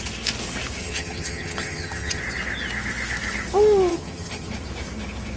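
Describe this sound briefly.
Dachshund puppies playing in grass.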